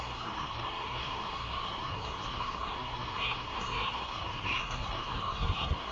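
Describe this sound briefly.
Outdoor ambience of a steady insect drone with short, scattered songbird chirps.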